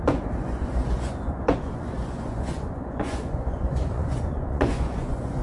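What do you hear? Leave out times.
Plastic body-filler spreader scraping polyester putty across a car's sheet-metal quarter panel.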